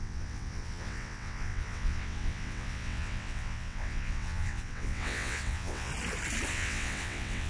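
Small waves lapping and washing onto a sandy shore, with wind rumbling on the microphone. About four and a half seconds in, a wave washes in louder, hissing for a couple of seconds.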